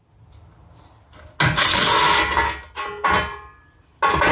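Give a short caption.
Cordless power driver running in several short bursts, backing out the small 8 mm bolts that hold the rear brake heat shield.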